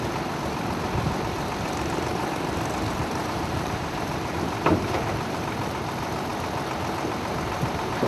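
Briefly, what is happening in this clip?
Truck engine idling steadily, with a few short, sharp knocks over it.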